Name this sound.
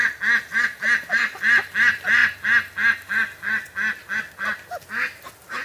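duck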